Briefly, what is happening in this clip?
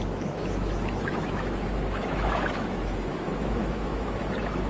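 River water sloshing and swirling around people wading waist-deep, with a few short splashes as a gill net is lifted and worked by hand.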